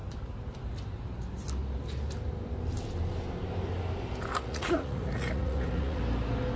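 Scattered wet clicks and smacks of a mouthful of bubble gum being chewed, over a low steady rumble.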